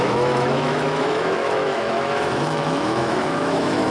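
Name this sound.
car engine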